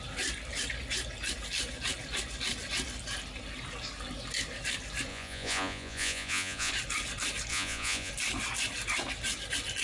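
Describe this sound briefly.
Knife blade scraping the scales off a large carp on wet concrete.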